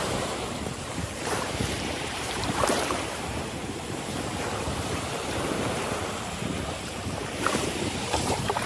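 Small sea waves breaking and washing up over a gravelly shore, the wash swelling louder every few seconds. Wind on the microphone.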